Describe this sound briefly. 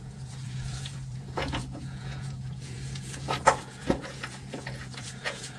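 Scattered light clicks and rustling of gloved hands handling a rear main seal installer on an engine's crankshaft.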